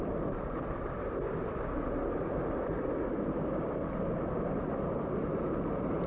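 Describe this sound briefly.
Shallow mountain stream rushing and gurgling over stones close by, a steady loud flow.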